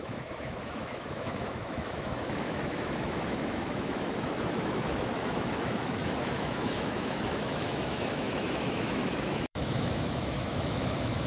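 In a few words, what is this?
rushing water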